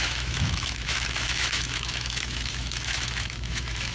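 Burrito wrapper crinkling and crumpling as it is handled and peeled back: a steady run of small crackles.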